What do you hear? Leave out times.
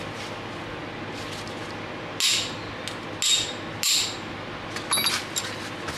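Metal tools and parts being handled.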